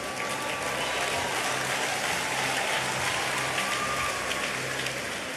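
Congregation applauding, a dense, even patter of many hands clapping, with a faint low steady hum beneath.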